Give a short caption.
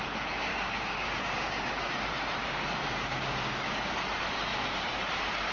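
LNER A4 Pacific steam locomotive No. 60009, a three-cylinder 4-6-2, working a train away, with a steady rush and hiss of steam.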